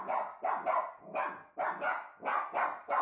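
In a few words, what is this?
dog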